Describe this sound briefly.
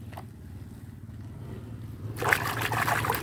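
A hand scrubbing a muddy plastic toy figure in a basin of soapy water, splashing and sloshing the water.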